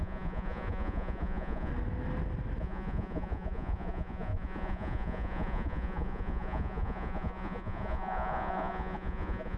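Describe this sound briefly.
Porsche 993's air-cooled flat-six engine pulling hard through an autocross run, its pitch climbing repeatedly and dropping back as the driver accelerates, lifts and shifts. Heard through a camera mounted on the outside of the car, under heavy wind and road rumble.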